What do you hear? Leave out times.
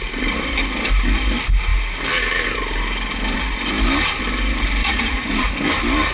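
A KTM 200 XC-W two-stroke dirt bike engine, revving up and down unevenly as it is ridden slowly along a slick, muddy trail, with a few sharp knocks along the way.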